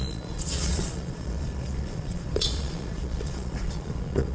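Scraping cookie dough down the sides of a stainless steel stand-mixer bowl, with one sharp knock against the bowl about two and a half seconds in and a lighter one near the end.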